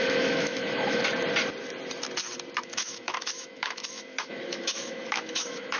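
A cordless power tool runs steadily for about two seconds, then sharp metallic clicks and clinks follow at an uneven pace as bolts and parts are handled on the bare cast engine block of a 5.3 L LS V8.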